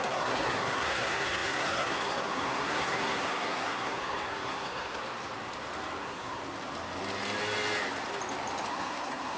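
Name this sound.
scooter engine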